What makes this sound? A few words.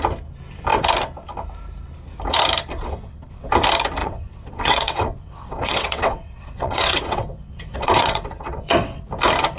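socket ratchet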